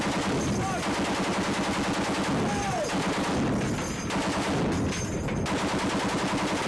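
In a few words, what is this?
machine gun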